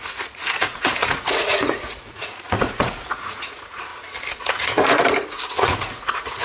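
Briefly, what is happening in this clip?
Nike LeBron sneakers being torn apart by hand: irregular ripping of the fabric and mesh upper, rustling, and knocks of the shoes on a countertop.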